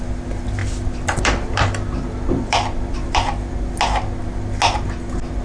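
Paring knife slicing through a banana and tapping a plastic cutting board: a sharp click with each cut, about eight in all, starting about one and a half seconds in and coming under a second apart.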